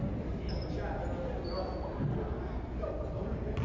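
A basketball bouncing once on a hardwood gym floor near the end, over a steady murmur of voices in a large echoing gym, with a few short high squeaks.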